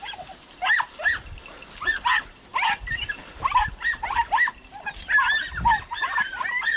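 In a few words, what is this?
dog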